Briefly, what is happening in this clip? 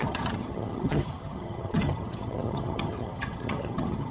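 Scattered knocks and clatters as fishing rods are picked up and set into the rod holders of a loaded fishing cart, with footsteps on a plywood deck.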